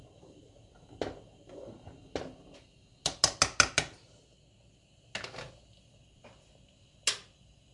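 A spoon stirring thick cornmeal porridge in a pot and knocking against the pot. There are single knocks about one and two seconds in, a quick run of five knocks about three seconds in, and a last sharp knock about seven seconds in.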